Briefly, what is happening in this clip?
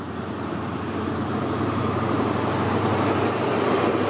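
Class 43 HST power car with an MTU diesel engine running as the train comes along the platform.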